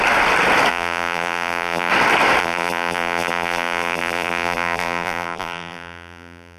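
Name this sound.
applause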